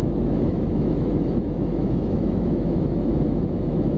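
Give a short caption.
Steady low cabin drone of an Airbus A320neo in flight, engine and airflow noise heard from inside the cabin at a window seat.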